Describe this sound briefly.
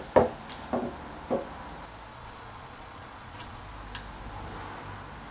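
Diagonal side cutters snipping through the coil driver pins on a Weber-Marelli Cosworth ECU's circuit board.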